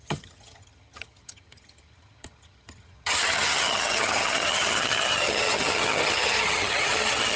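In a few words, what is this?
electric chainsaw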